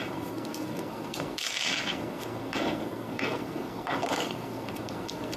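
Small hard clicks, taps and scrapes of handling a plastic car key fob and a precision screwdriver on a tabletop: a short scraping rattle about one and a half seconds in, then several light clicks.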